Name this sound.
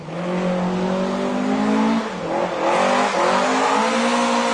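race car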